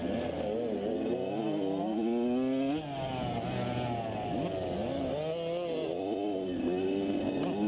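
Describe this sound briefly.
On-board sound of an 85cc two-stroke motocross bike racing, loud throughout: the engine pitch climbs and drops again and again as the rider accelerates and backs off through corners and jumps.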